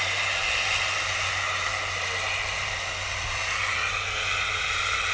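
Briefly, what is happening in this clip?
Short Skyvan's twin turboprop engines and propellers running steadily.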